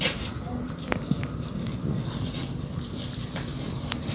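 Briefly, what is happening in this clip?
Indoor ambience of an airport terminal lounge heard through a phone microphone: indistinct background voices over a steady low hum, with occasional sharp clicks.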